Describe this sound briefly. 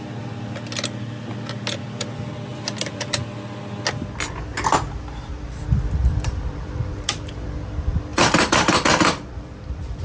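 Metal clicks and clinks from hand work on a starter motor's solenoid terminals and wiring.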